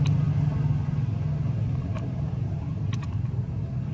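A steady low engine-like hum, easing slightly after the first second, with a few faint clicks.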